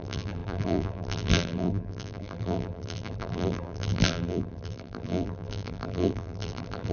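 Crossley Type S suction gas engine running slowly: a regular low beat a little under once a second, with three sharp bangs spaced a few seconds apart.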